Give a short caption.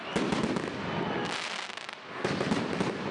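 Fireworks display: aerial shells bursting in a rapid, continuous barrage of bangs.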